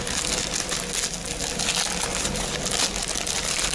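Thin plastic wrapping crinkling and rustling as hands tear and pull it open around a phone wall charger.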